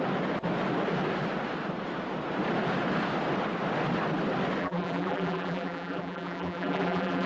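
Steady rushing of sea water and waves, with a little wind, that cuts out for an instant twice.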